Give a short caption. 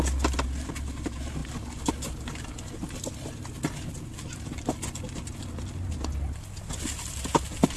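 Wooden spatula stirring raw rice in oil in a rice cooker's nonstick inner pot, sautéing the rice before the water goes in: irregular light clicks and scrapes as it knocks against the pot.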